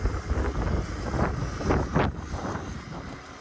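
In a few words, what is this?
wind noise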